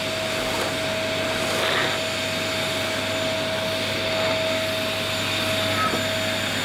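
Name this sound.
vacuum cleaner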